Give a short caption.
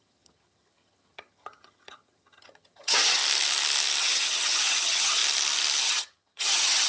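A handheld power tool runs in three bursts.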